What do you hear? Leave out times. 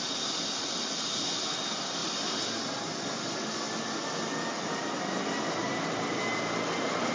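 Medical helicopter's turbine engines running on the pad with rotors turning: a steady high turbine whine over a broad rushing noise.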